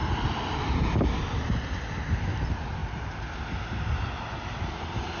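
Low rumble of passing road traffic with wind buffeting the microphone, and a single thump about a second in.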